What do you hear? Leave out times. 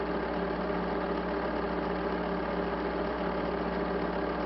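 A steady mechanical hum made of several constant tones, unchanging throughout.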